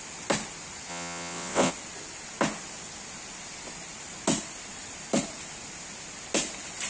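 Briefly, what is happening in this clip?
Tree branches being chopped with a hand blade.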